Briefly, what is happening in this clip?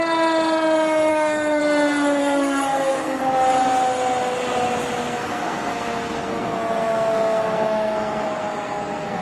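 Fire engine's mechanical siren winding down, its pitch sliding slowly lower.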